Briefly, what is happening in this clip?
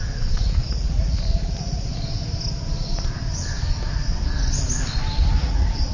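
Insects chirping steadily in a high band, over a low rumble.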